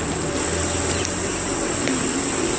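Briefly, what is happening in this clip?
Crickets chirring at dusk in a steady high-pitched trill.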